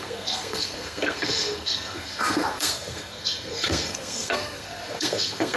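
Irregular light clicks and knocks from hands working on a dbx 224XL crossover's controls and cabling, about a dozen scattered taps with the loudest near two and a half and three and a half seconds in.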